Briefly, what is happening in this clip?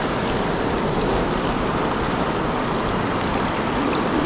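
Fast-flowing river rushing over rocks.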